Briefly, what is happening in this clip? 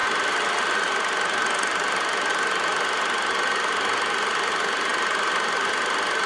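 8mm film projector running steadily, a continuous mechanical running sound with a constant high whine.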